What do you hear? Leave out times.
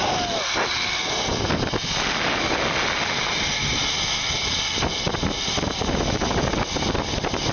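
Zip-line trolley pulleys running fast along a steel cable: a loud, steady whirring rush mixed with wind blowing on the rider-mounted microphone.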